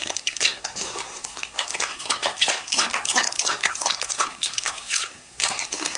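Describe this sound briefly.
A dog eating chicken soup from a ceramic bowl: lapping up the broth and chewing chunks of chicken, a close, rapid run of wet clicks and crunches with short pauses.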